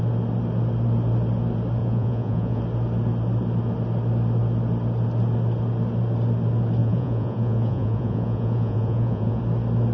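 A steady low hum of room machinery, with faint scratching of a pencil drawing lines on paper.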